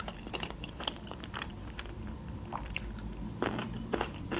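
Close-miked chewing with many short, crisp, wet crunches, as of biting into a pickled gherkin.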